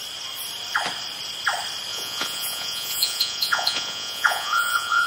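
Night-time insect chorus of crickets: a steady, high-pitched trilling, with a few short calls sweeping downward in pitch and a whistled tone coming in near the end.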